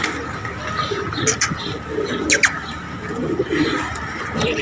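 Pigeons cooing softly, with a few short, high, falling chirps near the middle.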